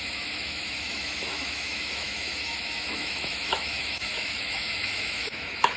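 Chef's knife slicing an eggplant into rounds on a wooden chopping board, the blade knocking the board sharply twice, about three and a half and five and a half seconds in, over a steady hiss.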